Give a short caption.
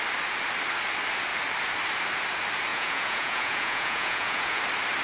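Heavy tropical rain pouring down in a steady, dense hiss.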